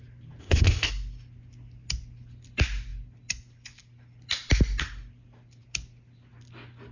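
Metal magnetic fidget slider, with strong N52 magnets, being slid and snapped: sharp metal clacks at irregular intervals, with two loud clusters of quick snaps, about half a second in and about four and a half seconds in.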